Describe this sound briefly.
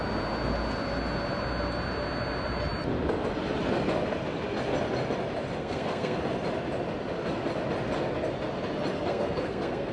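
Elevated subway train running on the overhead steel structure: a steady rumble and clatter with a faint whine that slowly drifts in pitch.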